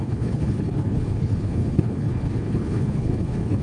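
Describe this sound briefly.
Steady low rumble of a Boeing 787-9's engines and airflow, heard from inside the passenger cabin, with a faint steady whine over it and a few light clicks.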